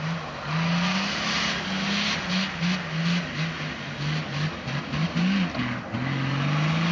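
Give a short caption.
Nissan Patrol 4x4's engine revving hard off-road, its pitch rising and falling again and again with throttle and gear changes.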